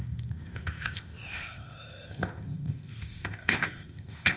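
A few scattered light clicks and knocks of a pulley remover tool and wrenches being handled and fitted on a power steering pump pulley, over a steady low hum.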